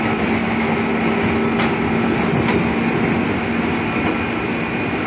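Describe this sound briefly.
Running noise inside the motor car of an ex-JR East 205 series electric commuter train at steady speed: a constant traction-motor and gear hum that holds its pitch over wheel-on-rail rumble, with a few short clicks from rail joints.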